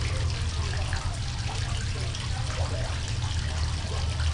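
Steady noise like trickling or running water over a continuous low hum.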